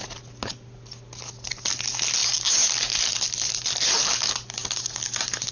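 Foil wrapper of a 15-16 Upper Deck Series 2 hockey card pack being torn open and crinkled by hand. The tearing and crinkling starts about one and a half seconds in, after a few soft handling clicks, and stops abruptly just before the end.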